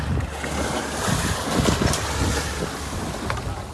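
Wind buffeting the microphone on an open boat at sea, with a stronger gust in the middle.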